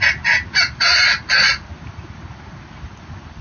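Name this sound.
chicken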